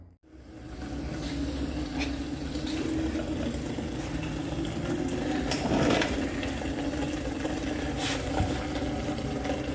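Gasoline draining in a thin steady stream from a 1960 Chevrolet Impala's fuel-tank drain plug and splashing into a plastic bucket, starting about half a second in.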